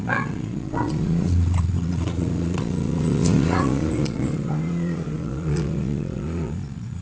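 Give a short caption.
A motor vehicle engine running.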